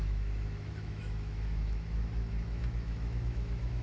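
Isuzu Panther driving, heard from inside the cabin: a steady low engine and road drone. About two seconds in it changes to a more even pulsing throb.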